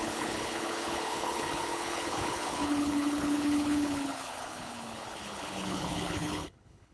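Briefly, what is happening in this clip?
An angle grinder's disc grinding down a stainless steel shaft that is spinning in an electric drill, used as a makeshift lathe, with a loud, harsh hiss.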